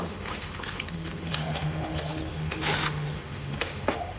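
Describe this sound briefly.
Ground fish paste and coconut milk being stirred and mashed together in a plastic bowl with a spoon: irregular wet squelching and sloshing with small scrapes and clicks of the utensil.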